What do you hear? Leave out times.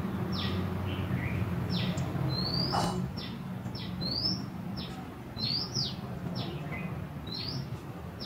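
Small birds chirping.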